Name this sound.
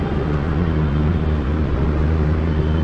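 metro train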